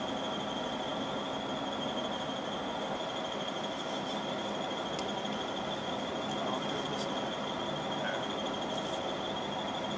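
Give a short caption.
Power metal shear's motor running steadily, a constant high-pitched whine over a lower hum, with a few light clicks.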